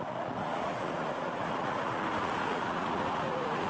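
Twin-engine Embraer E195 regional jet's turbofan engines running at taxi power, a steady whooshing roar that grows slightly louder as the aircraft approaches.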